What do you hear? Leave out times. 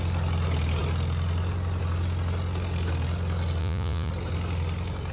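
Diesel engine of a heavy construction machine running steadily with a deep, even drone.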